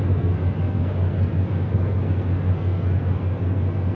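Airliner cabin noise in flight: a steady rush of engine and airflow over a strong low hum.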